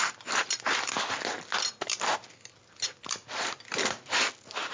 Stepping on/crushing small plastic particles
Crushing small plastic items with a shoe on concrete floor. Only effect applied is a 100Hz highpass.